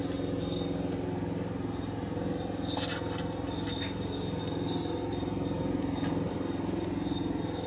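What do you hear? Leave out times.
Mother cat purring steadily, a low continuous hum, as her kittens nurse against her.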